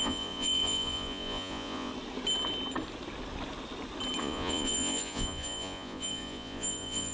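Handlebar trail bell on a mountain bike ringing in short bursts again and again as the bike jolts over roots and rocks, over the knocking and rattling of the bike on the rough trail. The bell's off switch is broken, so it rings with every bump.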